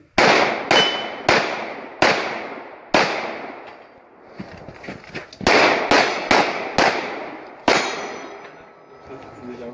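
Ten pistol shots in two strings of five: the first string spaced about half a second to a second apart, then a pause of about two and a half seconds, then a quicker second string. Each shot is a sharp crack with a short echo.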